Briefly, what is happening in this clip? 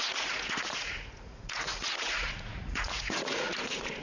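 Rifle fire from a firing line of several shooters.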